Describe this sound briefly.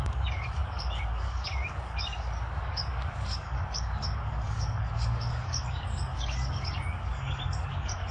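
Birds chirping in short, repeated clusters over a steady rushing noise and a low rumble.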